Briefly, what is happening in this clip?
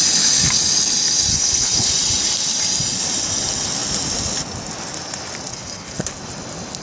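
Steady heavy rain hissing.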